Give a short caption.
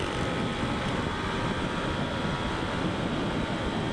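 Yamaha Sniper motorcycle engine running while being ridden.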